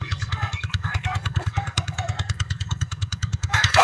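A small engine running steadily, a fast low throb of about a dozen beats a second. Near the end comes one short, loud blast of noise.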